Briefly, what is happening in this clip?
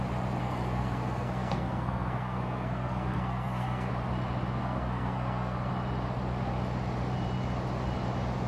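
Scania V8 truck engine running at low revs while the drawbar rig manoeuvres slowly.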